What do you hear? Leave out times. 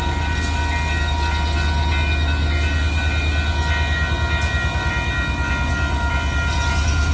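Reading & Northern diesel freight locomotive rumbling heavily as it moves through a road grade crossing. Several steady ringing tones sound above the engine throughout.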